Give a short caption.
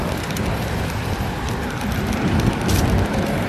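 Riding noise on a bicycle along a city road: a steady rumble of wind and road noise with motor traffic, and a few sharp clicks scattered through it.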